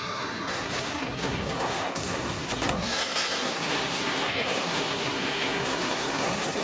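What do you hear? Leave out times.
Horse-drawn carriage crash: a dense, continuous clatter of knocks and crashing.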